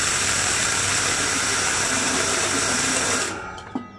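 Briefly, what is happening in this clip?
Small electric grain grinder with a stainless steel bowl running with a steady high hiss as it grinds chicken feed into meal.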